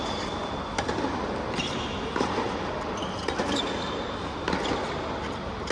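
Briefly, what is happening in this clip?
Tennis rally on a hard court.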